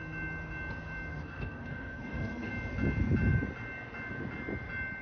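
Railroad crossing warning bell ringing steadily in a few high tones, sounding because a trolley is approaching. A brief low rumble comes about two and a half seconds in.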